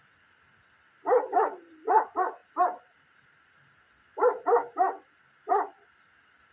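A dog barking in two bouts: five barks starting about a second in, then, after a short pause, four more.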